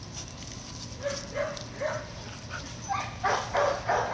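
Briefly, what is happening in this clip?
A dog barking in play.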